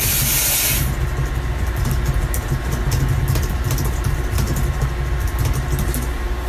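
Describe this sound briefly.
Light, irregular clicking of computer keys over a steady low hum.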